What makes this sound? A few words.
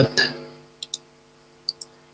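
mouse click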